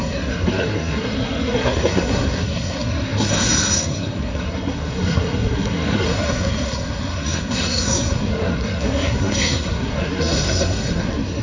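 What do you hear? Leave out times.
Double-stack intermodal freight cars rolling past: a steady heavy rumble of steel wheels on rail, with thin high squeals from the wheels coming and going.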